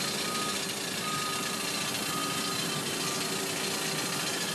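Steady loud jet-aircraft noise on an airport apron, with a short beep repeating about once a second from a ground service vehicle's reversing alarm.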